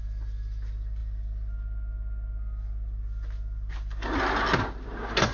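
Wooden pantry door of a motorhome being swung shut, giving a few knocks and clicks in the second half, over a steady low hum.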